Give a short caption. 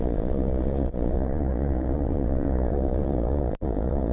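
Yamaha 250 outboard motor running steadily with the boat under way, its churning wake and water rushing past the hull mixed into a steady rumble.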